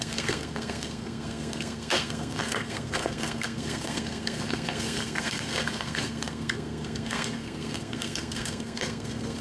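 Plastic bubble-wrap mailer crinkling and crackling as hands pull at and peel the tape on its sealed end. Scattered sharp crackles come throughout, the loudest about one and a half seconds in.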